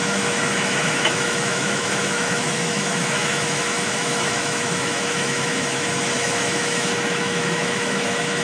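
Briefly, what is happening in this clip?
Guyson spindle-blast machine and its dust-collection system running: an even, steady hiss with a steady hum, broken by a couple of brief clicks.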